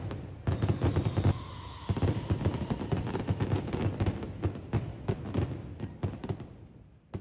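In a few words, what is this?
fireworks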